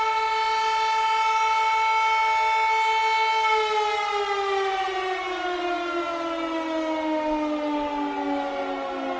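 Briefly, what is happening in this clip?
Civil-defence air raid siren wailing.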